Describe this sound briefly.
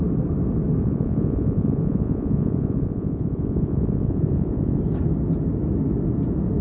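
Steady cabin noise of an Airbus A321LR in cruise flight, heard inside the cabin at a window seat: engine and airflow make a deep even rumble with a low steady hum.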